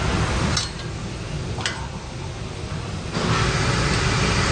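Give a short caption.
Steady machine noise in a repair shop with a few light metallic clicks.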